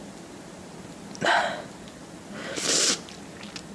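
Two short, sharp exhalations from a woman, about a second and a half apart, the second one louder.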